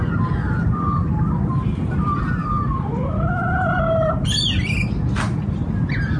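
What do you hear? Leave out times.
Birds calling.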